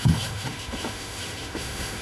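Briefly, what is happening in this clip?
Spinning fishing reel being cranked to bring in a hooked fish, its handle and gears winding mechanically.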